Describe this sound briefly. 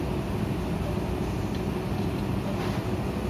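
Steady mechanical hum of workshop machinery, with a couple of faint metallic clicks from a hand tool being worked on the underside of the car.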